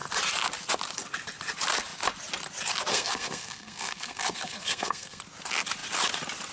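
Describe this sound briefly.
Two kitchen knives slicing through crisp vegetables and knocking on a wooden chopping board: an irregular run of quick crisp cuts and taps.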